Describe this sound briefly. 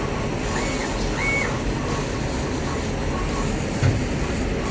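Boss Laser 3655 CO2 laser cutter running a fast vector cut. Its stepper-driven gantry moves over the steady hiss of the air assist.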